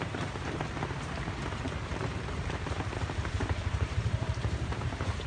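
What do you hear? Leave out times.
Battered banana pieces deep-frying in a wok of hot oil: a steady sizzle full of small crackles and pops, with a low rumble underneath.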